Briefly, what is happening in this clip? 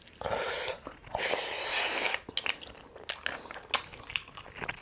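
Close-miked eating sounds: fingers mixing rice and curry with small wet clicks.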